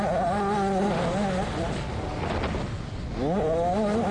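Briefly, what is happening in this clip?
Small two-stroke motocross engine of an MX65 youth bike revving hard, its pitch climbing and falling again and again as it winds out through the gears, with short lulls where the throttle is shut, over a steady rush of wind and track noise.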